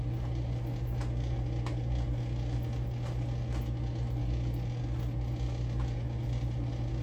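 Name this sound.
appliance hum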